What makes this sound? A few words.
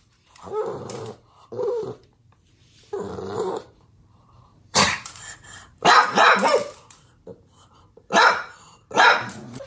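dog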